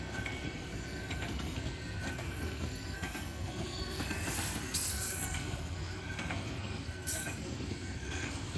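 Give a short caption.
BNSF double-stack intermodal freight train rolling past at speed: a steady, heavy low rumble of the cars and wheels on the rails, with occasional faint high-pitched tones over it.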